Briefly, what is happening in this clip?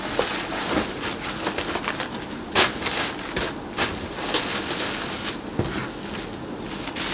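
Plastic packaging crinkling and rustling as items are lifted out of a cardboard box, with scattered sharp crackles and knocks.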